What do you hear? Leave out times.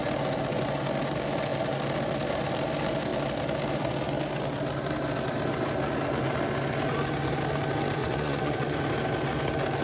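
Propane venturi burner running: a steady rushing flame noise over a low, even rumble.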